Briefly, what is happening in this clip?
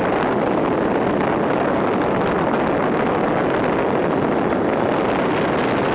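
Steady wind rush on the microphone while riding a two-wheeler at road speed, with the ride's running noise blended under it.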